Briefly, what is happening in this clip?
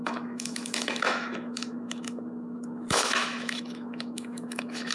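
Stiff plastic blister packaging crackling, clicking and snapping as it is handled and pried open by hand, in irregular bursts of sharp cracks with short gaps between.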